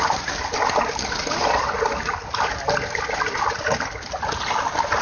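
Water splashing and trickling: many quick small splashes from fish thrashing in a crowded net, with water running off a plastic basket as fish are scooped out.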